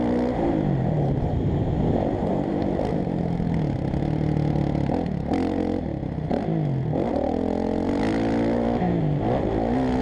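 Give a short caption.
Motocross bike engine revving hard, its pitch climbing and dropping again and again as the rider accelerates, shifts and backs off through the track's sections, heard from on the bike.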